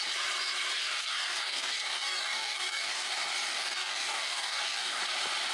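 Steady hiss of blown air clearing debris from around a small engine's carburetor and air-filter housing, with a faint steady high tone running under it.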